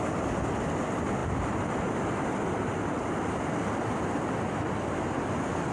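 Fast, turbulent floodwater rushing steadily, a continuous wash of moving-water noise.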